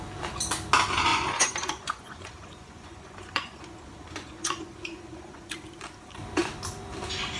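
A person chewing a mouthful of shrimp and rice close to the microphone, with wet mouth noises and a cluster of crackly sounds about a second in. Scattered light clicks of a spoon against the glass rice bowl and soup dish follow.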